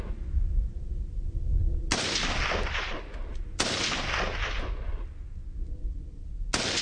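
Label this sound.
assault rifle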